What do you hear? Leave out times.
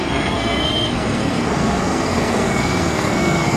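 Twin-jet airliners passing low overhead on landing approach: the IndiGo Airbus A320-family jet's engines make a steady jet noise with a whine that slides slowly down in pitch as it goes over.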